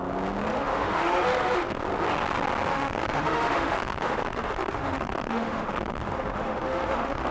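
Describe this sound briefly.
BMW E36 race car engine heard from inside the cabin, accelerating hard from a standing start and up through the gears: the engine note rises repeatedly and drops back at each upshift.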